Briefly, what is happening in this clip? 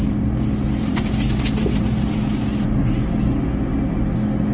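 Steady low hum of room tone, with a few faint, brief scratchy sounds.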